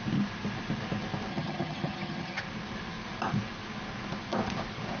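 Small plastic ticks and taps from a Samsung Galaxy S8's inner plastic frame being pressed into place and worked with a precision screwdriver, with two sharp clicks about a second apart past the middle.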